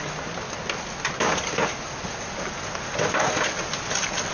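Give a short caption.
Shovels scraping into sand and gravel and metal wheelbarrows rattling over stony ground, heard as a run of irregular scrapes and knocks.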